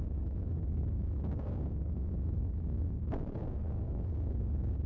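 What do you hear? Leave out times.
Very loud, heavy low rumble that stays near full level.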